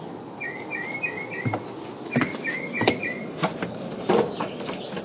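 A small bird chirping: two quick runs of four short chirps, a second or so apart, with scattered faint clicks and knocks.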